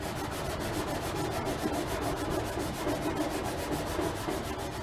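White scrub pad scrubbed fast back and forth over the greasy metal inside of a gas grill, an even rasping rub of several strokes a second, lifting baked-on food grime loosened by cleaner. It stops near the end.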